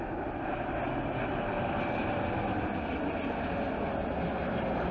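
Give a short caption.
Boeing 777 freighter on approach to land, its twin jet engines growing steadily louder as it comes nearer.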